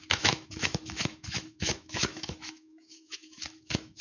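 A deck of tarot cards being shuffled by hand, the cards sliding and slapping together about three times a second, with a short pause near the end. A faint steady hum runs underneath.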